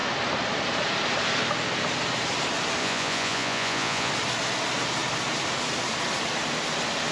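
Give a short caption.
Shelled corn pouring from a Brent 882 grain cart's auger spout into a semi trailer, a steady rushing hiss over a faint low hum of the auger drive.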